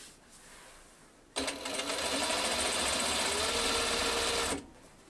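Juki sewing machine running at speed for about three seconds, stitching a seam to join patchwork pieces. It starts abruptly about a second in and stops sharply.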